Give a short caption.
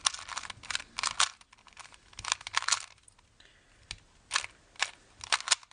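Plastic 2x2 speed cube being turned by hand to solve it: quick flurries of clicking and clacking as the layers snap round, broken by short pauses.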